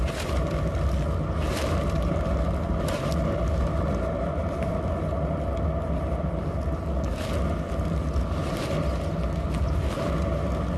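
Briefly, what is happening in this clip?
Kick scooter's small wheels rolling over an asphalt path: a steady rumble with a hum through it, broken now and then by short sharp clicks.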